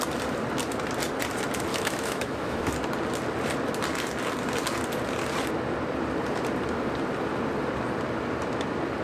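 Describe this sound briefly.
Steady rushing fan noise of a laminar flow hood blowing through its HEPA filter.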